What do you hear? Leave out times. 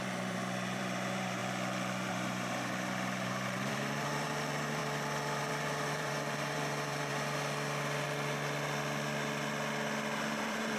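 Engine of a remote-controlled bush hog running steadily.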